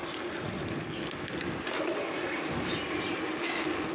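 Gravel bike rolling on a paved street, heard from a camera mounted on the bike: a steady tyre hum with rolling noise and a few sharp clicks about one and a half to two seconds in.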